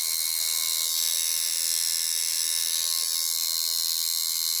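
Electric tattoo machine buzzing steadily as its needle works ink into skin.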